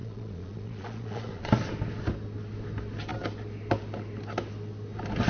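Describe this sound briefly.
A hand handling things at a plastic basket: scattered light clicks and scrapes.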